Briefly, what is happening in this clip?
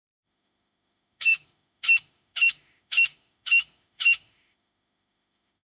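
Grey francolin calling.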